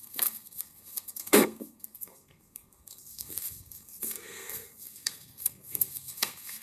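A sheet of origami paper rustling and crinkling in scattered short crackles as it is handled and folded, with one louder sharp snap about one and a half seconds in.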